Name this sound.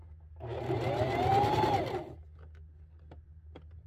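sewing machine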